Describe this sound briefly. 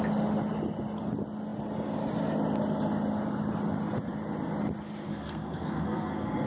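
A distant engine running steadily with a low hum over outdoor background noise.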